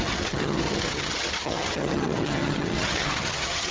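Aerial fireworks display: about half a dozen sharp bangs of bursting shells, a few in quick succession in the middle, over continuous dense noise from the display.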